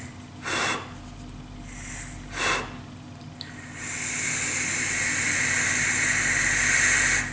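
Long direct-lung draw on a vape atomizer fitted with dual Alien Ni90 coils at 0.16 ohm, firing at about 50–60 watts: a steady airy hiss for about three and a half seconds that cuts off sharply, after two short breathy sounds.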